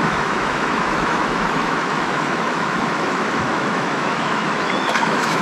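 Steady rush of river rapids, an even hiss of running water, with a few faint high chirps and clicks about four and a half seconds in.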